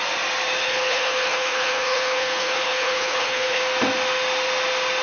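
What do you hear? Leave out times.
Vacuum cleaner motor running steadily, a constant noisy hum with a steady high whine.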